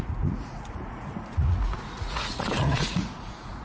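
Scattered low bumps and knocks from a moving bicycle, with a louder rustling, rattling stretch about two and a half seconds in.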